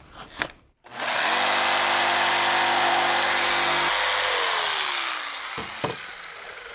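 Corded jigsaw cutting plywood, its blade running into the foam insulation board underneath. The motor runs steadily for about three seconds, then winds down with falling pitch when the trigger is released. Two short knocks follow near the end.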